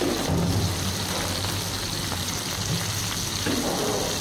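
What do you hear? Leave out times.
Masala-coated tuna steaks frying in hot oil: a steady sizzle throughout.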